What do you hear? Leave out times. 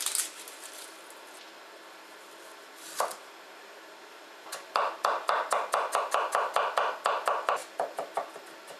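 Chinese cleaver chopping fresh ginger on a wooden chopping board.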